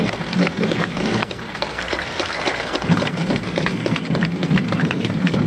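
Crowd applauding: a dense patter of many hands clapping, with a low steady sound underneath that grows stronger about halfway through.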